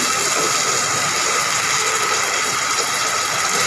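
Water and oil sizzling in a hot steel pan of potato and cauliflower pieces, a steady hiss, just after a little water has been added to cook the vegetables.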